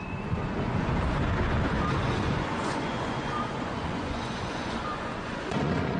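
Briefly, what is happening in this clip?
Fireworks going off overhead.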